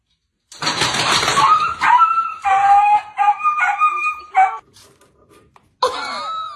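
A dog vocalizing in a run of short, high-pitched yowling and whining calls. The calls start about a second in with a rough, noisy outburst, then break into separate pitched cries before stopping.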